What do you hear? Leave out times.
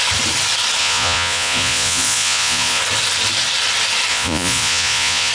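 Chicken pieces and chopped tomatoes sizzling in hot oil in a karahi, stirred with a silicone spatula.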